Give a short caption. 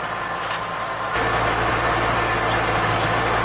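Mahindra eMax 22 compact tractor's diesel engine running steadily at a distance as it pulls cultivators down a garden row.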